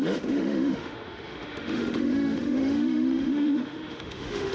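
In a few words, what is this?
dirt bike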